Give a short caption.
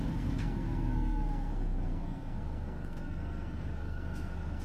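Volvo B5LH hybrid double-decker bus heard from inside the lower deck while under way, its engine and drivetrain droning with pitch that rises and falls.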